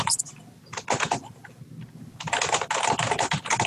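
Computer keyboard typing picked up by an unmuted participant's microphone on a video call: a short run of keystrokes at the start, another about a second in, then steady typing from about two and a half seconds on.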